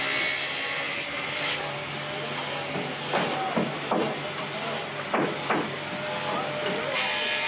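Woodworking power saw running in a furniture workshop, a steady hum under a loud hiss of cutting that is strongest at the start and again near the end. A few brief louder sounds come about three and five seconds in.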